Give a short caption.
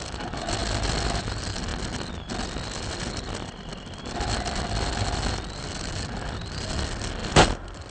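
Onboard sound of an electric RC model car racing across a hard indoor floor: the motor whines up and down in pitch as it speeds up and slows, over steady tyre and chassis rattle.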